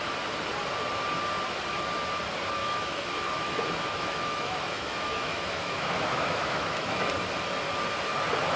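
Running sound of a Keikyu 1700 series electric train with Toyo GTO-VVVF traction, heard from inside the car: a steady rumble of wheels on track with a thin high whine that comes and goes, growing a little louder in the second half.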